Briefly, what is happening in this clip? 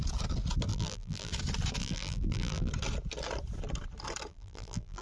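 A cat eating: a fast, irregular run of chewing and crunching clicks, over a steady low rumble.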